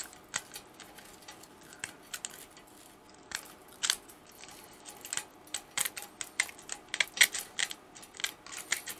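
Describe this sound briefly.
Hand snips cutting a sheet of aluminium wire mesh: an irregular run of sharp metallic snips as the blades shear the wire strands.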